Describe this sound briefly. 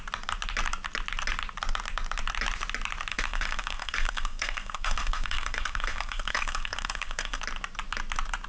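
Steady fast typing on a modded Keychron V4 60% mechanical keyboard: lubed Keychron K Pro Red linear switches in a steel plate, with PBT keycaps, lubed TX stabilizers, and tape mod, polyfill and switch pads damping the case. It produces a dense run of key clicks with a few brief pauses.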